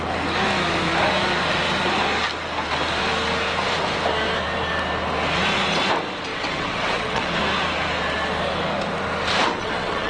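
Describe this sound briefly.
Komatsu hydraulic excavator's diesel engine running steadily under load as it breaks into a wood-frame house, with a wavering hydraulic whine.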